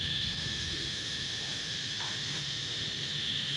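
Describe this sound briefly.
Steady, high-pitched insect chorus over a low rumble.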